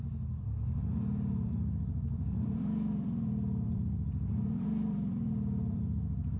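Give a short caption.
Land Rover Defender 130 diesel with a Quicksilver Sound Architect sound-generator exhaust, giving a simulated V8 note as the engine is revved at a standstill.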